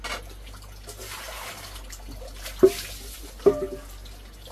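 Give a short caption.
Handheld butane gas torch on a canister: a click as it is lit.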